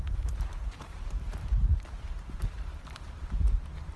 Foerstrova, Brno-Žabovřesky, Česko - sounds of nature